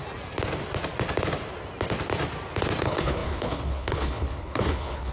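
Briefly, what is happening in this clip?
Aerial firework shells bursting close by.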